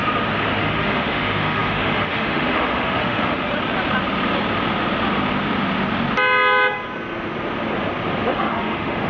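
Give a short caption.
Steady city street traffic noise.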